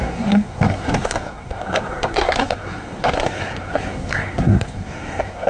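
Plastic toy truck being handled by hand: irregular light clicks and taps of hard plastic parts and wheels, bunched together about two to three seconds in.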